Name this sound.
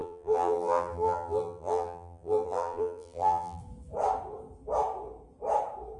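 dog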